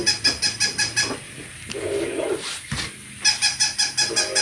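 Rapid, regular squeaking from a toy, about seven squeaks a second. It stops for about two seconds in the middle, then starts again.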